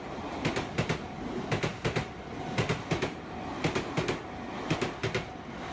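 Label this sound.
level crossing, train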